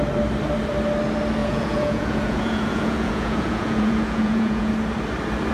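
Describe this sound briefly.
Barcelona Metro train pulling into an underground station, its cars running past the platform with a loud, steady hum and rumble.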